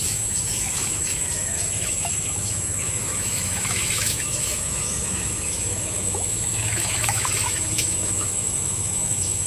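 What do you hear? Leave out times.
Shallow pond water sloshing and splashing softly now and then as a person wades and drags a long pole through it, over a steady high-pitched insect drone.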